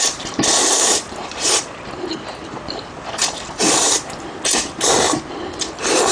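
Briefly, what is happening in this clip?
Close-miked slurping and chewing of spicy instant ramen noodles: a string of short slurps.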